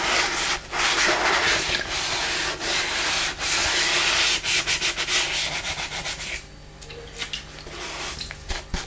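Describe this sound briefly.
Sponge scrubbing the inside of a colander.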